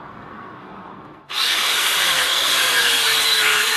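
Angle grinder grinding down a weld on a steel plough disc, starting suddenly about one and a half seconds in after a quiet start: a loud, steady grinding noise with a whine that drifts slightly lower.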